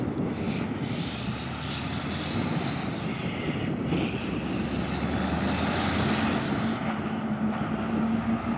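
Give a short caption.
Truck engine and tyres running steadily as a fertilizer tender truck drives away down the road.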